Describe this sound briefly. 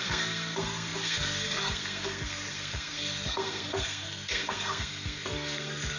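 Raw chicken pieces sizzling in hot oil with fried onions in a steel kadai, stirred with a steel ladle that scrapes and clinks against the pan now and then.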